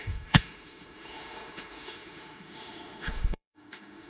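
Steady, high-pitched buzzing of insects such as crickets, with a single sharp knock about half a second in. The sound drops out briefly near the end.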